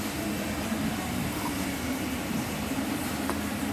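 A steady, low mechanical drone.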